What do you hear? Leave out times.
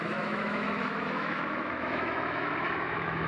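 Avro Lancaster's four Rolls-Royce Merlin V12 engines roaring as the bomber passes low overhead.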